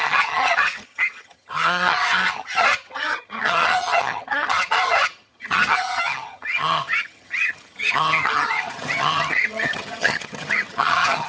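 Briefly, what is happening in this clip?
A flock of domestic waterfowl calling loudly, many short honking and quacking calls overlapping almost without pause.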